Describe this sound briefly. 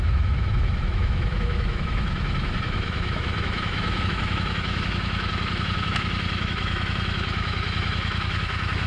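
Royal Enfield Interceptor 650 parallel-twin engine running as the bike is ridden, with wind rush on the microphone.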